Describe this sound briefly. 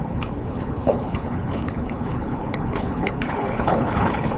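Irregular clicks and rustles of a plastic toy figure and its packaging being handled.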